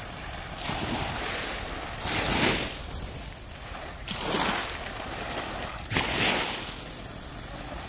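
Small waves washing up on a sandy beach in three soft surges a couple of seconds apart, over a steady rumble of wind on the microphone.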